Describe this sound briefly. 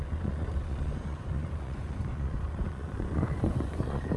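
Road vehicle noise: a steady low rumble.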